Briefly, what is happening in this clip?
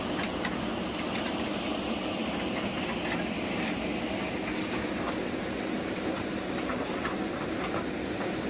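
JCB 3DX backhoe loader's diesel engine running steadily under load while the backhoe digs, with scattered clicks and clanks of the bucket scraping soil and stones.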